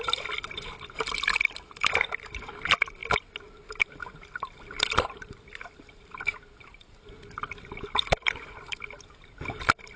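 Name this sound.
water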